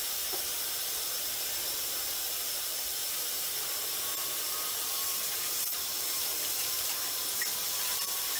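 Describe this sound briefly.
Bathroom faucet running steadily into a sink, the stream splashing over hands that wash a makeup sponge.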